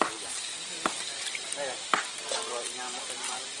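Chicken pieces frying in hot oil on a portable gas stove: a steady sizzle, broken by sharp clicks of pieces or utensils striking the pan about a quarter second in, at one second and just after two seconds.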